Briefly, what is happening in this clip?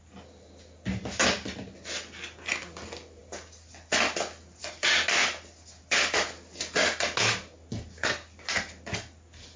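Tarot cards being drawn from the deck and laid down one at a time on a table, a series of sharp, irregularly spaced flicks and slaps.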